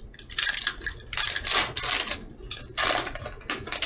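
Thin foil-plastic wrapper of a trading-card pack crinkling and tearing as it is ripped open by hand, in several short bursts.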